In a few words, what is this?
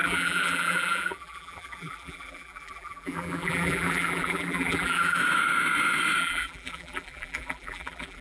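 scuba bubbles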